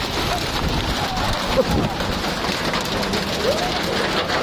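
Hailstones mixed with rain pelting a railway platform and tracks in a heavy hailstorm, a dense, steady clatter of small hits. Faint voices can be heard under it.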